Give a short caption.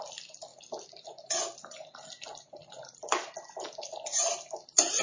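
Metal spoon stirring thick quail gravy in a nonstick kadai: irregular wet stirring strokes with scrapes and light knocks of the spoon against the pan.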